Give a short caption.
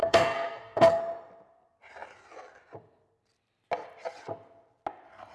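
A scraper scraping squeezed-out, partly cured wood glue off the surface of a glued-up oak board, in short groups of rasping strokes with pauses between them.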